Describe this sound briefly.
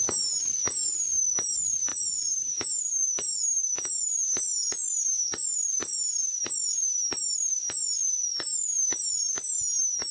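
Consumer fireworks cake firing whistling-tail shots in quick succession.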